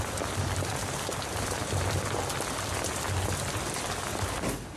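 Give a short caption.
Steady rain falling.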